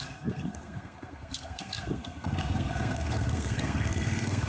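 A vehicle engine running, with a few light clicks and rattles at first. About two seconds in, its low pulsing rumble gets much louder and then holds steady.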